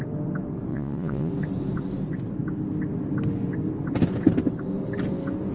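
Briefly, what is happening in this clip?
Steady low tyre and road rumble inside the cabin of a moving Kia EV6 AWD GT-Line electric car.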